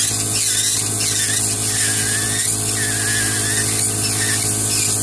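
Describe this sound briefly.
Podiatry electric nail drill with a small burr grinding down a thick fungal toenail: a steady motor hum with grinding that comes and goes in short passes, its pitch dipping briefly each time the burr bears on the nail.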